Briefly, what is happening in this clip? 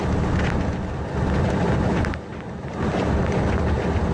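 Western Star 4800 truck's diesel engine idling, heard from inside the cab as a steady low drone.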